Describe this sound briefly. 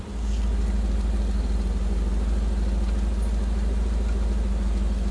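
Pickup truck engine idling steadily, a low even hum heard from inside the cab.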